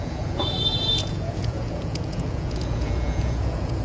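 A dog eating from a plastic bowl, with a few short clicks from its mouth and the bowl, over a steady low background rumble. A short high-pitched tone sounds about a second in and is the loudest thing.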